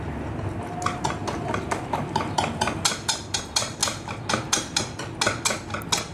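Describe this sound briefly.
Hand wire whisk beating a thin flour-and-egg batter in a bowl to break up the lumps.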